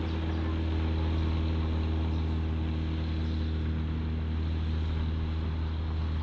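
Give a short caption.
Small floatplane's propeller engine running at a steady low drone as it taxis on the water.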